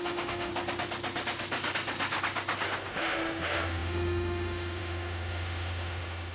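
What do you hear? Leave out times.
China Railways JS-class coal-fired steam locomotive working hard.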